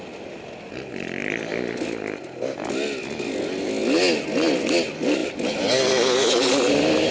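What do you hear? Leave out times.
Dirt bike engine heard close from a camera on the bike, revving up and falling back again and again as the rider works the throttle and gears.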